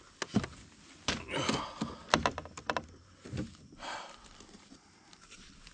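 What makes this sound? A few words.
kayak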